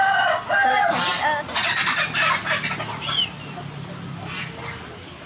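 A chicken clucking, a run of calls over the first three and a half seconds, then fading to a low background.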